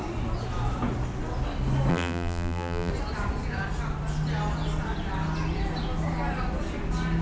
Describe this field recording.
cafe at Tivolski ribnik (Tivoli pond), ambience and city sounds, horns of trains, which can be heard all over town. (Sony PCM D50, DPA4060)